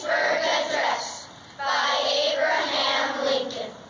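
A group of children singing together in unison, two phrases with a short breath between them.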